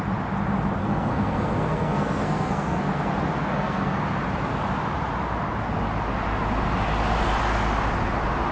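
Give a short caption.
Twin Honeywell HTF7500E turbofans of an Embraer Legacy 450 business jet at takeoff power, a steady distant roar through the takeoff roll and climb-out. Road traffic rumbles underneath.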